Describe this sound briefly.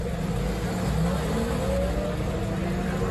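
Scania DC9 nine-litre five-cylinder diesel of a Scania L94UB bus, heard from inside the passenger cabin, pulling away and accelerating.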